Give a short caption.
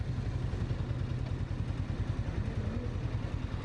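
Motorcycle engine running steadily at low revs, heard from the rider's seat as the bike rolls slowly at walking pace.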